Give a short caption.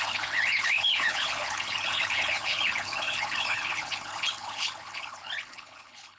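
Budgerigar warbling and chattering.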